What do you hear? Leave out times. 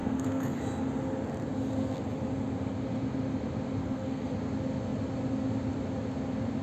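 Inside an EG2Tv "Ivolga" electric train: the steady rumble of the running train with a steady low hum.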